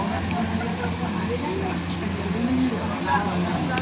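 Insects chirping: a high, even chirp repeating about three times a second, with a second chirper joining about halfway in, over a steady low electrical hum and faint distant voices.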